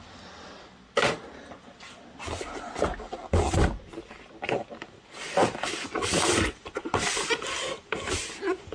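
Cardboard model-locomotive box being handled on a wooden tabletop: several knocks, the loudest about three and a half seconds in, and scraping and rustling as the box is turned and slid.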